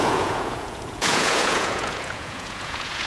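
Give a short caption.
Small waves breaking on a pebble beach and washing back, in several swells of surf noise.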